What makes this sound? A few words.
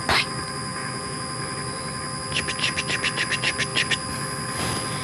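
drill press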